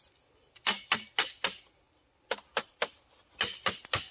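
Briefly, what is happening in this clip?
Thin bamboo strips and sticks clicking and clacking against each other as they are woven into a bamboo lattice.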